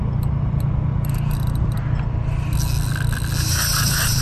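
Spinning reel being wound close to the microphone, its gears scraping and whirring, with a rhythmic pulse of about four beats a second setting in about three seconds in.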